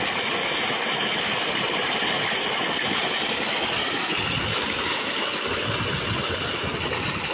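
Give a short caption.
A 2 hp solar-powered 3×3-inch centrifugal pump running off a variable-frequency inverter, with water gushing from its delivery pipe and splashing onto muddy ground.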